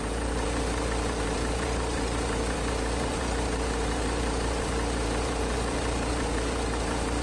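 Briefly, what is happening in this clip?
Mercedes T1N Sprinter diesel engine idling steadily with its A/C compressor engaged.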